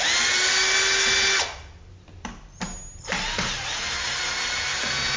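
Cordless electric drill-driver backing out a rifle stock screw, running in two bursts: a loud steady whine for about a second and a half, a few clicks, then a second, quieter run that lasts longer.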